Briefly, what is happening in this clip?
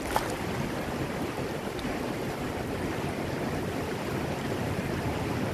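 Mountain stream water flowing over rocks, a steady rush.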